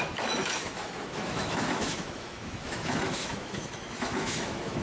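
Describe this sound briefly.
Stamping presses in a metal workshop.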